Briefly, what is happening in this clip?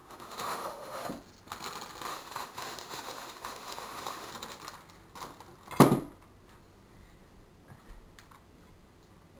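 Jars, bottles and utensils handled on a table while a sandwich is made.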